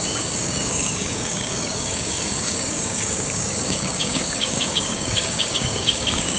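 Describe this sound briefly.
Forest insects calling in a steady high-pitched chorus.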